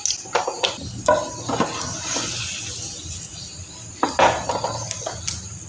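Light, scattered knocks and clinks of a perforated skimmer against a frying pan and plate, with one sharper knock about four and a half seconds in, over a faint low hum.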